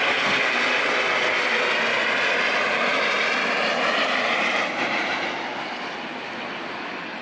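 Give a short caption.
Eurocopter EC135 trauma helicopter flying away overhead.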